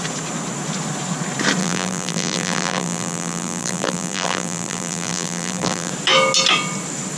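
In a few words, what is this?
impact wrench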